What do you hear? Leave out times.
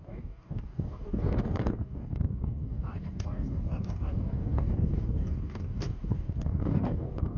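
Wind buffeting the microphone of a head-mounted camera on an open boat: a steady low rumble, with scattered small clicks and knocks from handling gear.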